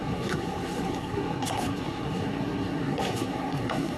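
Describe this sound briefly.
Light handling sounds: a few short clicks and taps as a card is set down and a metal pen is picked up and handled on a stone countertop.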